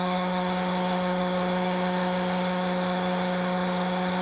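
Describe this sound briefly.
Small handheld two-stroke petrol engine running unevenly at low revs.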